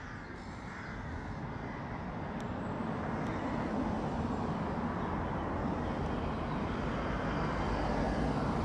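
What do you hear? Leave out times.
Road traffic passing: a Renault T lorry and cars go by with engine and tyre noise that swells and fades.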